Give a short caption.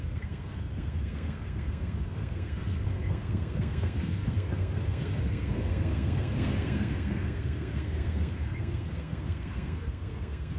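Loaded coal train's gondola cars rolling past on the rails: a steady, loud low rumble of wheels on track, with occasional sharper clacks.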